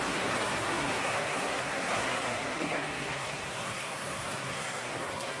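Jet airliner engines: a steady rush that slowly fades.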